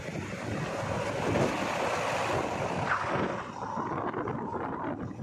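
Wind rushing over the microphone from a moving vehicle, mixed with the diesel engine of a JCB 3DX backhoe loader driving close alongside. The wind noise eases about three and a half seconds in.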